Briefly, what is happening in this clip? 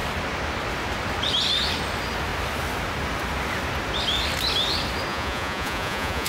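Forest songbirds singing.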